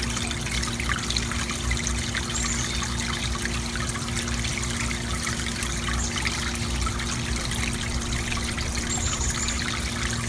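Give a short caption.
Garden pond water feature with water trickling steadily over rocks, under a faint steady low hum.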